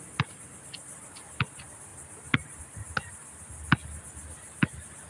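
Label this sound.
basketball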